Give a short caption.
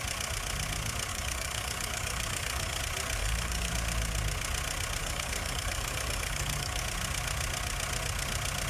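Diesel engines of vintage tractors and a wheeled excavator running under load, their note rising and falling several times as the machines dig and drive, over a steady hiss.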